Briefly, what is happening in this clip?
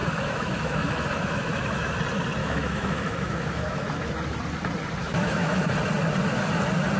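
Muddy clay water running steadily through a channel and into a settling pit, with a steady low hum beneath.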